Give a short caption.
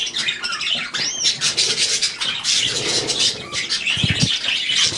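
A flock of budgerigars chattering and warbling without pause, a dense mix of fast chirps and squawks.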